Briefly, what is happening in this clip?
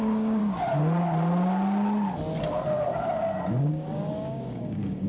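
Nissan 350Z's V6 engine revving up and down with tires squealing through a tandem drift, heard from inside the car.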